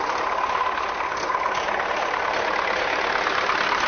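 MTZ tractor's diesel engine idling steadily.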